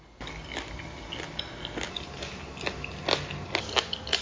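Close-up crunching and chewing of a crisp hackberry cookie made from whole ground hackberries, seed shell pieces and all. It is a run of irregular sharp crackles that starts about half a second in and cuts off suddenly near the end.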